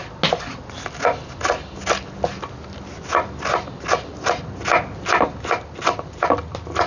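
Kitchen knife slicing a cabbage into thin shreds on a wooden cutting board: a run of sharp knocks as the blade meets the board, about two to three cuts a second, louder and more even in the second half.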